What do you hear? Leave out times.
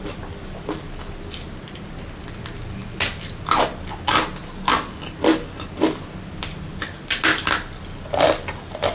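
Close-up crunching and chewing of butter murukku, a crisp deep-fried rice-flour spiral snack: irregular sharp crunches.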